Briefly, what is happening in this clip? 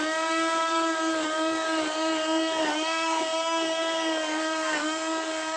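Electric hand-held stick blender running steadily in a plastic jug of thick insect mush, a high motor whine whose pitch dips briefly now and then as the blade works through the mixture.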